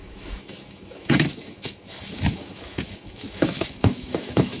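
Hands rubbing olive oil into raw chicken skin on aluminium foil: soft, irregular wet slaps and rustles of the foil, the loudest about a second in.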